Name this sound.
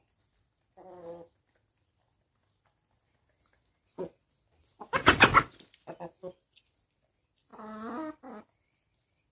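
chicken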